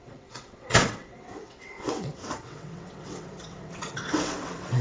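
Metal spoons clinking and scraping in cereal bowls, with one sharp clink about half a second in. A low steady hum sets in about halfway through.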